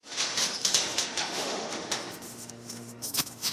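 Rustling and clicking handling noise on the recording phone's microphone, loud at first and easing off, as the recording begins. A faint steady low hum joins about halfway through.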